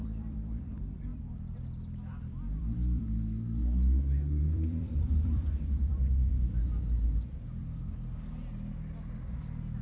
Step Short Memorial Arch, The Leas, Folkestone, Regno Unito - GG MemorialArchFolkestoneLeas-190524